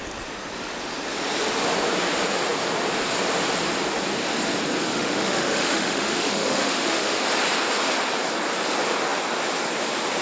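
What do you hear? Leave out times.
Jet engine noise from an Airbus A340-300's four CFM56 engines as it slows on the runway after landing.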